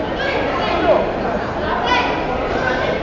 Madrid, Plaza Mayor - fighting couples
two couples arguing among another. they looked really furious, man nervously checking their cell phones while being bashed with purses by the women. unclear what was going on. seem each of them was in their own reality.